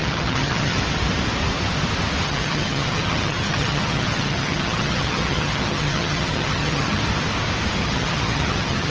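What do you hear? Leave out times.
Steady, even rushing noise that holds at one level throughout, with no distinct sounds standing out.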